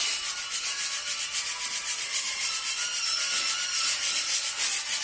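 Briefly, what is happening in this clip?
A round hand sieve shaken over a plastic sack, fine dry granular material rasping against the metal and mesh in a fast, steady rhythm.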